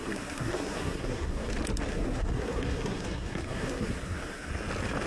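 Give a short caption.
Mountain bike riding fast down a dirt singletrack: wind rushing over the camera microphone over a steady rumble of knobby tyres on packed dirt, with the bike rattling.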